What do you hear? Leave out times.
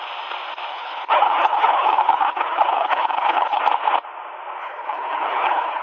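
XHDATA D-219 shortwave portable radio giving a steady hiss of static while being tuned across the 4.75–5.06 MHz shortwave band.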